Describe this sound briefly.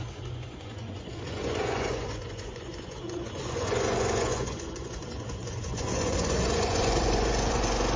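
Longarm quilting machine running and stitching.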